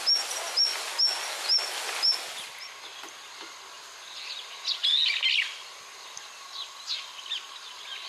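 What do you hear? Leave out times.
Wild birds calling over a stream.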